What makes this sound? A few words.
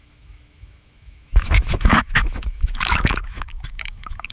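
water splash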